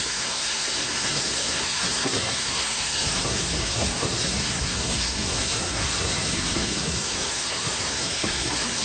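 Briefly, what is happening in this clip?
LSWR T3 class 4-4-0 steam locomotive No. 563 working a train under steam: a steady hiss with the locomotive's running noise, heard from on board the engine, with a few heavier low surges along the way.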